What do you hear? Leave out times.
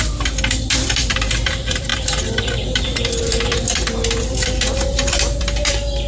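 Machete chopping and trimming a bamboo pole.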